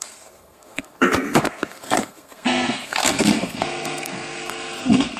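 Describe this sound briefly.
Handling noise as the recording phone is knocked and rubbed while being set up: a run of sharp knocks and clicks.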